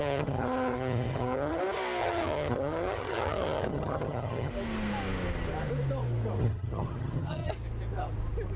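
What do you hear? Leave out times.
Infiniti G37's 3.7-litre V6 free-revving while parked.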